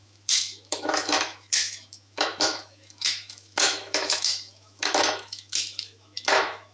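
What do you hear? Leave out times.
Hardened caramelized-almond brittle being snapped into pieces by hand on baking paper.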